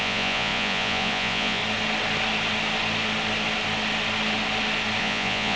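Steady low hum with hiss, even and unchanging: the background noise of an old film soundtrack between lines of narration.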